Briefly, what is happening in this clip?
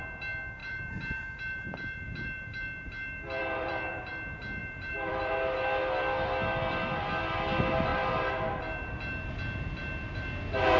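Horn of a BNSF GE C44-9W freight locomotive sounding several blasts, a chord of several tones each louder than the last as the train comes near.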